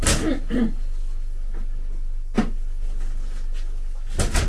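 Scattered knocks and rustles of someone rummaging off-camera, fetching a small jar: a short clatter near the start, a single knock midway and a louder double knock near the end, over a steady low hum.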